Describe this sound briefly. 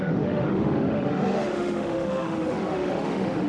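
A pack of 410 sprint cars' V8 engines racing on a dirt oval, their pitch rising and falling as they accelerate and lift through the laps.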